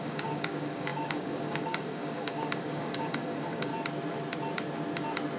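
Nokia 2310's navigation key clicking as it is pressed repeatedly to scroll through a menu, about every two-thirds of a second, each press a quick double click with a faint short beep.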